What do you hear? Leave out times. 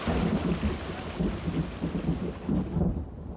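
Steady hiss of a stream running over rocks.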